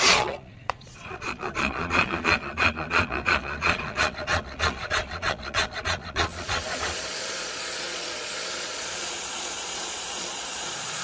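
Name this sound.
hand saw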